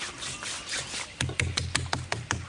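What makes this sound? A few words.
knife chopping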